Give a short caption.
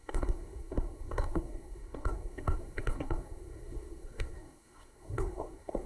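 Pen stylus tapping and clicking on a tablet screen while handwriting.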